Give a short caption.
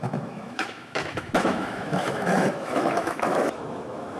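Skateboard wheels rolling on asphalt and concrete, broken by sharp clacks of the tail popping and the board slamming down on landings over several tricks.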